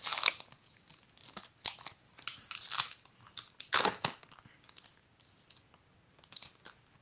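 Foil trading-card pack wrapper being torn open and crinkled by hand, in irregular crackling bursts that fade away over the last few seconds.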